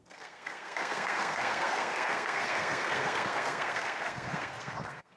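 Audience applauding, swelling to full strength about a second in, then cutting off abruptly near the end.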